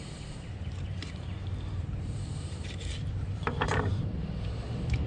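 Fillet knife scraping and rubbing against a speckled trout fillet and a plastic cutting board, over a steady low rumble, with a brief louder sound about four seconds in.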